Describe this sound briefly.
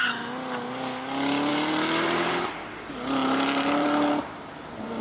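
A Chevrolet Corvette C7's V8 accelerating hard, revving up through several gear changes with some tyre squeal.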